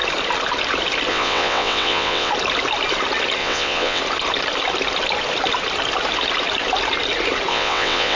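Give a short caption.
Steady trickling, running-water noise, like a stream, with faint scattered ticks.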